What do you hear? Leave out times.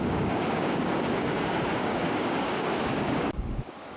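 Surf breaking on a sandy beach, with wind buffeting the microphone.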